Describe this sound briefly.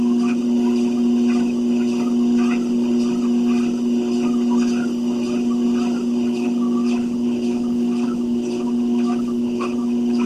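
Electric treadmill running at a steady speed: a constant low hum from its motor, with faint, irregular footfalls on the moving belt.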